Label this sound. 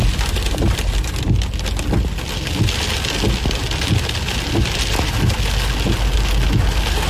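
rain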